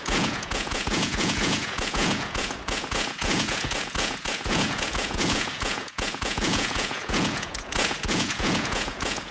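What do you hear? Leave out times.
A long, loud gunfight of revolver shots, many in quick succession.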